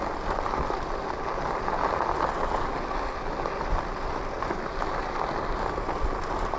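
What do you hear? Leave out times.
Wind buffeting a GoPro Hero 8 Black's microphone on a moving e-bike: a steady rushing noise with a heavy low rumble and a few faint ticks.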